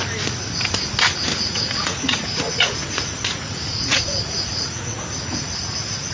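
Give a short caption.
Insects, crickets by their sound, trilling steadily in a continuous high pulsing buzz.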